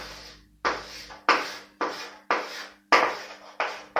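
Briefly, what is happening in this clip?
Chalk drawing lines on a blackboard.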